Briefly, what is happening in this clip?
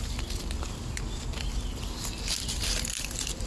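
Oyster mushroom cluster being torn off a rotting log by a gloved hand: soft tearing and crackling of mushroom flesh and loose bark, with scattered small ticks.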